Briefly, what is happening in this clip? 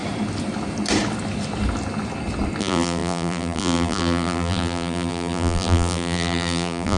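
A metal ladle stirring dhal in a large aluminium pot, knocking against the pot a few separate times.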